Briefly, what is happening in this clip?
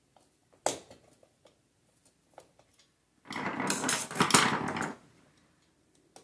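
Hand screwdriver fastening a reupholstered seat to a metal chair frame: light ticks and a few sharp clicks of tool and screw against the metal.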